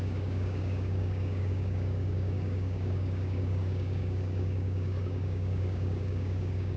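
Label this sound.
boat engine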